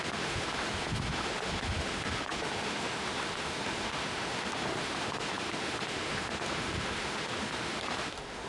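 Light rain falling through eucalypt forest: an even hiss, with scattered close drops landing as sharp ticks. It turns a little quieter near the end.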